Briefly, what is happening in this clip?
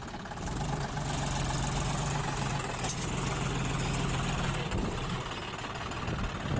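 John Deere 5050D tractor's three-cylinder diesel engine running hard under heavy load as the four-wheel-drive tractor strains in deep mud to shift a bogged, loaded trolley.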